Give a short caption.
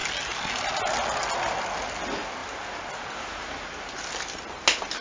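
Steady hiss of rain, with a few sharp knocks and cracks scattered through it.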